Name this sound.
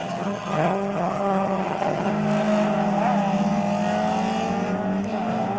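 race car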